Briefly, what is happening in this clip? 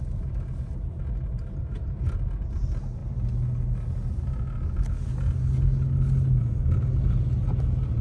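Car interior road noise while driving on snow-covered streets: a steady low engine and tyre rumble.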